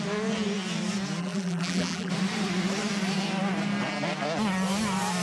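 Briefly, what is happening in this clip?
Motocross bikes revving hard around a dirt track, several engines overlapping, their pitch repeatedly climbing as they accelerate and dropping on gear changes and off the throttle.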